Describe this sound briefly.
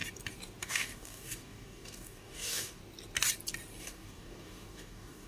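Eating by hand from a plate: scattered light clicks and short scrapes, a few at a time.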